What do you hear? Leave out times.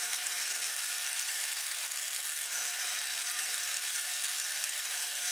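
Benchtop drill press running an end mill that is milling a notch into aluminium square stock: steady motor whine over the hiss of the cut.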